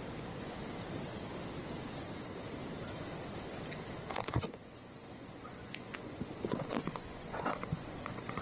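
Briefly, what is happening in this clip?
Forest insects droning: a steady high-pitched buzz.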